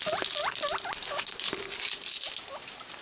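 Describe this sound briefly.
Guinea pigs in their cage.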